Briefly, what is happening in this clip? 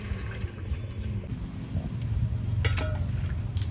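Water in a large aluminium pot over a wood fire.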